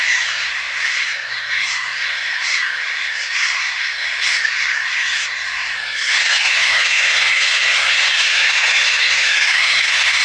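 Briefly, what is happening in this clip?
Black-headed gull breeding colony calling: many gulls calling at once in a dense, continuous chorus.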